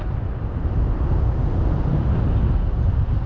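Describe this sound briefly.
Wind buffeting the microphone of a camera on a moving bicycle.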